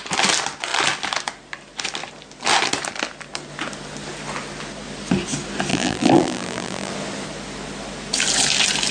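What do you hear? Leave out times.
Plastic packaging crinkling as snack and noodle packets are handled.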